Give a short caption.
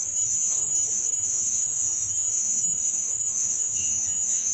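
Insect chorus: one steady, high-pitched drone.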